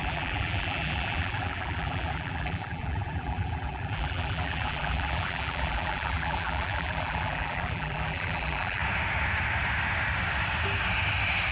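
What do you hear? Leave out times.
Jet airliner's engines at takeoff power.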